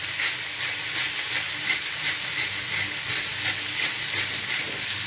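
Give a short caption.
Minced beef sizzling steadily in a frying pan, with the repeated dry clicks of a pepper grinder being twisted over it.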